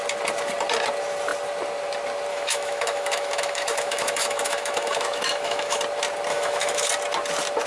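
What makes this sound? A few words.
antenna tuner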